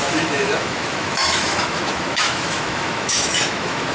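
A steel frying pan knocking twice against the gas range's grate, then a brief hiss as pasta cooking water goes into the hot pan, over steady kitchen background noise.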